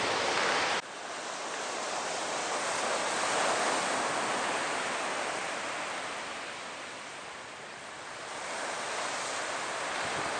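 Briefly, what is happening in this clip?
Surf breaking on the beach and wind on the microphone.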